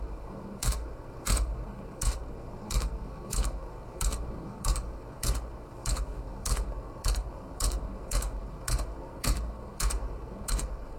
Sound effects > Objects / House appliances
Pressing a backspace button on a keyboard.